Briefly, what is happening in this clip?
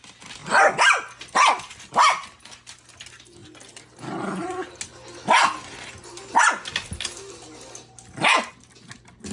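Small white poodle barking in short, sharp yaps, mostly in quick clusters of two or three with pauses between.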